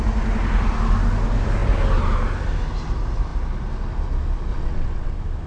in a traffic jam, while traffic is passing by regular on the parallel street
soundmap nrw - social ambiences and topographic field recordings
22 September